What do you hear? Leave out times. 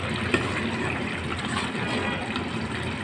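Palak keema (spinach and minced meat curry) bubbling in a pot on the stove: a steady simmering hiss with occasional small clicks, its liquid cooking down.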